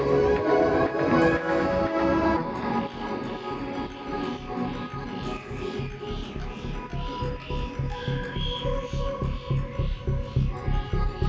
中国北京市西城区德胜里西街3号 邮政编码: 100120 - Life Wave